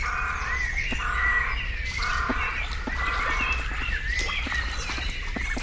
Recordings in the Garage, Malvern, Worcestershire, UK - Duck Pond
Hungry mallard greet the day, in fact 14 young ducks ready to fly with the female who nested on the roof of our summer house next to the pond.
Mix Pre 6 II with 2 x Beyer MCE 5 Lavaliers.